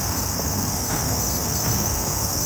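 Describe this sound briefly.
A steady, high-pitched chorus of insects shrilling from the vegetation, with a low rumble underneath.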